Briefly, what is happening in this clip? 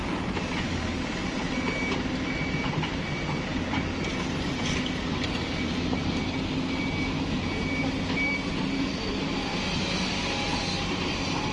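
Zoomlion ZE205E crawler excavator's diesel engine running steadily as the machine works its bucket.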